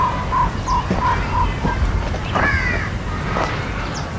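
Ford Endeavour's powered tailgate sounding its warning chime as it closes: short, evenly spaced beeps at one pitch, about three a second, stopping a little over one and a half seconds in. A crow caws twice about two and a half and three and a half seconds in.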